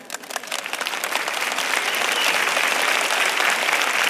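Studio audience applauding: scattered clapping that swells over the first two seconds into steady applause from many people.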